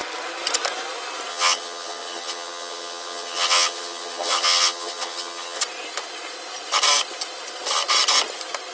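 Industrial lockstitch sewing machine stitching a black fabric panel in short spurts: about seven brief bursts a second or so apart, over a steady background hum.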